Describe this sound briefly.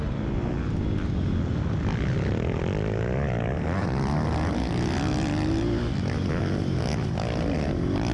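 A racing pit bike's small engine heard from on board, revving up and down continuously as the rider accelerates, brakes and shifts through the corners of a dirt track.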